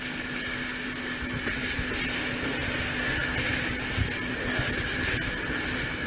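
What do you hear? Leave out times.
WaveRunner personal watercraft engine and jet running steadily at speed, over a rush of wind and water.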